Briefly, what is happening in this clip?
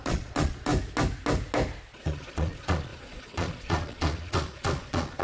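Steel claw hammer driving nails into wooden floor planks.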